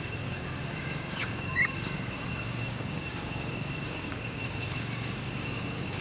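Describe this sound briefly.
Steady high-pitched drone of insects in the woodland. Over it come a few short, sharp squeaks.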